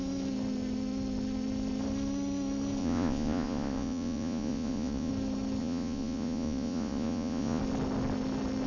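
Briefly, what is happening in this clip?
DJI F450-frame quadcopter's brushless motors and propellers, heard from its onboard camera. They start as a steady lower hum.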